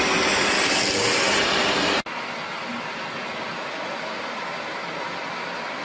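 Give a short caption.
Vacuum cleaner running steadily as its brush nozzle is drawn over a cat's fur.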